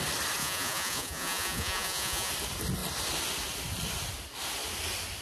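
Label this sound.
straw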